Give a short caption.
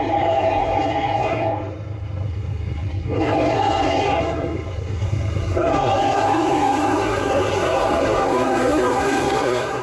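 A freight locomotive's air horn sounds for a grade crossing.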